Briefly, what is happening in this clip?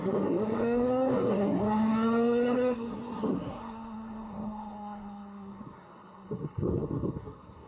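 Sport motorcycle with an aftermarket exhaust accelerating hard toward and past, its engine note climbing and stepping down several times as it shifts up through the gears.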